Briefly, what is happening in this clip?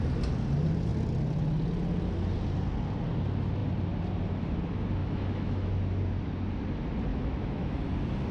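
Steady low rumble of city street traffic, with engine tones that come and go.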